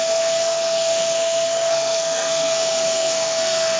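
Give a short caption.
Carpet shampooer's suction motor running steadily with a high, steady whine, its hose hand tool sucking water up from wet carpet.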